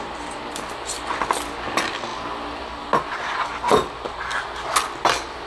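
Hard plastic clicks and knocks as a solar light fixture and its cables are handled. A handful of sharp clicks fall in the second half, the loudest about four seconds in.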